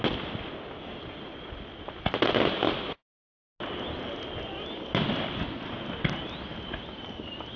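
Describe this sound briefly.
Aerial fireworks bursting overhead.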